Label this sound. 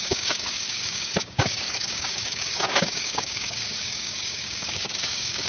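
spray can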